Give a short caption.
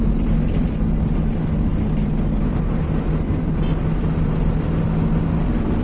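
Bus engine drone and road noise heard from inside the cabin of a moving intercity coach: a steady low hum with an even rush of tyre and wind noise, unchanging throughout.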